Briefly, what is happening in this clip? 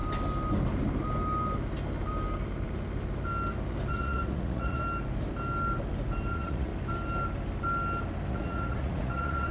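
Reversing alarms beeping over a heavy truck's engine running at low speed.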